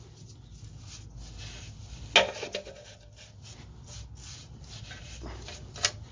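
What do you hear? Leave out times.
Small wire brush scratching and scrubbing over the corroded metal of a car's rear hub carrier around the ball joint, cleaning it before the worn joint is pressed out, with a few sharp clicks and taps from the brush and tools.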